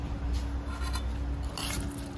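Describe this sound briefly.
Metal spoon stirring soaked glutinous rice in a metal bowl to mix in the seasoning.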